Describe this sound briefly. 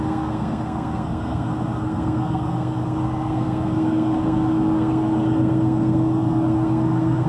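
Diesel locomotive engine running with a steady low drone, the rear unit of a train moving away along the tracks.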